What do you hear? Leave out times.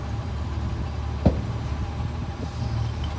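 Automated side-loader garbage truck's diesel engine running steadily while stopped at curbside carts, with a few sharp knocks and clanks from its arm and carts.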